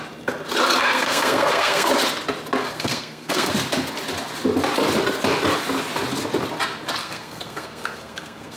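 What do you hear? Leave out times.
Cardboard product box and its inner packaging being handled and unpacked: irregular rustling, scraping and light knocks of cardboard, plastic and paper.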